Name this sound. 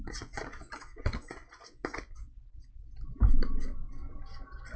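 booster pack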